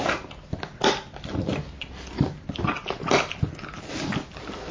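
A dog crunching and chewing hard home-baked dog biscuits, with a few sharp, loud crunches among softer chewing.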